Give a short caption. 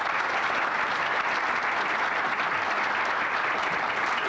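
A roomful of people applauding, many hands clapping steadily and loudly.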